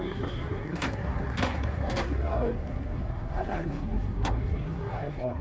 Abastumani St, Tbilisi, Georgia - Tbilisi Desertir Market
Walking through the Tbilisi Desertir open market in the morning with a Zoom H4N Pro, holding it horizontally pointing in front of me
Georgia / საქართველო, December 2019